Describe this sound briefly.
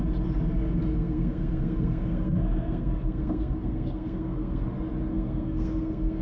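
Steady machine hum with a low rumble and a constant mid-pitched tone, with a few faint clicks over it.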